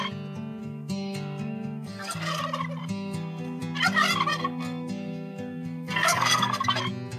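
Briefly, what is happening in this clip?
Domestic turkeys gobbling.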